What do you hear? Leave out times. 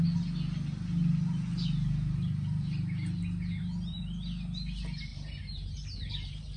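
Many small birds chirping over a low steady hum.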